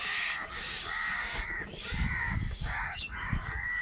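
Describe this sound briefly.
A flock of house crows cawing constantly, many harsh calls overlapping as they crowd around food. A few low rumbles come and go underneath.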